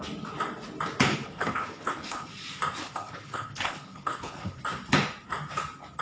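Table tennis rally: the ball clicks sharply off the paddles and bounces on the table in a quick back-and-forth, about two to three hits a second, each with a short ringing ping.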